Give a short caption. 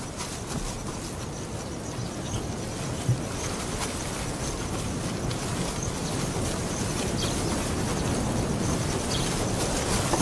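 Grassland ambience: a steady hiss of outdoor air with a thin, high, steady insect tone and scattered faint ticks, slowly growing louder.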